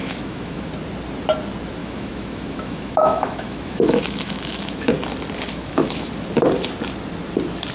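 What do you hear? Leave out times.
Wooden spoon stirring and folding mashed potatoes in a glass bowl.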